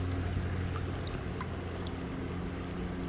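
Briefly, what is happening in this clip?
A small juvenile steelhead splashing in shallow river water as it is held by hand.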